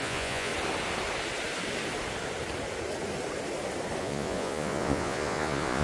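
Ocean surf washing steadily onto a sandy beach, with wind rumbling on the microphone, strongest near the end.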